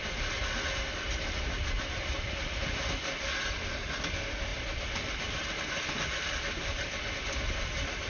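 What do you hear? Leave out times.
Home-built motorised rail cart rolling along old railway track.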